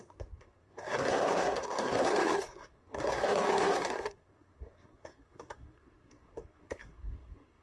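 Sewing machine stitching in two short runs, about a second and a half and then about a second, with a brief stop between them. A few light clicks from handling the machine and fabric come just before and after.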